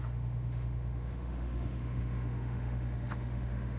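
Detroit Diesel two-stroke diesel bus engine idling with a steady, low rumble.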